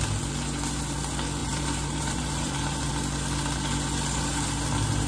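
Sliced okra sizzling steadily as it fries in oil in a pan, over a low steady hum.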